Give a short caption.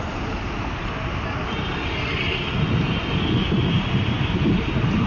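Road traffic on a wet city street.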